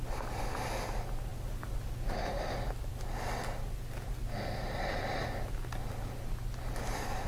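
Breathing through the nose close to the microphone, a breath every two to three seconds, with a few light clicks as a soft vinyl toy figure is handled. A steady low hum runs underneath.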